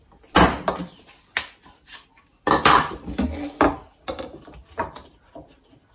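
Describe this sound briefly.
White plastic pipes handled on a wooden chopping board: sharp knocks as they are set down and shifted.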